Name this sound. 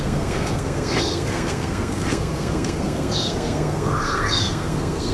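bird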